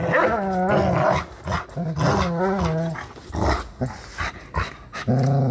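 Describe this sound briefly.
Giant schnauzers growling in play while tugging at a ring toy: a run of wavering growls.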